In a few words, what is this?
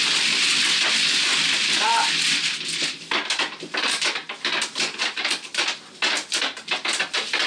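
mahjong tiles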